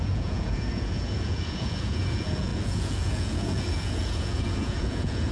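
Train running along the line: a steady low rumble, with a faint thin high whine coming in about halfway through.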